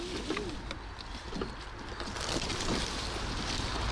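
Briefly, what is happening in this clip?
Electric off-road mobility scooter driving over a leaf-strewn woodland path: steady rumble of the tyres over rough ground with wind noise on the microphone and scattered crackles.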